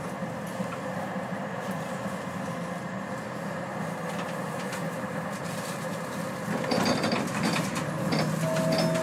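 Type E1 tram running, heard from inside the driver's cab: a steady low running noise of motors and wheels on the rails. About six and a half seconds in it grows louder with a sharp click and a run of light ticks, and a steady tone comes in near the end.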